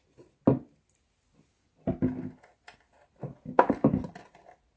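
Hands handling a plastic RC toy boat on a wooden table while fitting its battery: a few scattered knocks and clicks of plastic, the loudest about three and a half seconds in.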